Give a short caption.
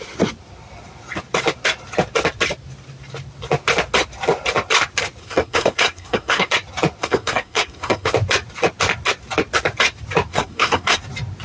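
A deck of cards being shuffled by hand: quick runs of soft flicking clicks as the cards riffle and slap together, broken by a few short pauses.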